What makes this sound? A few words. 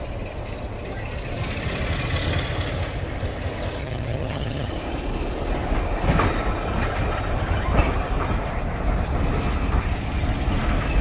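diesel locomotive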